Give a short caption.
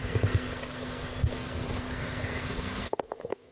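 Muffled underwater sound of a hooked trout thrashing just below the surface.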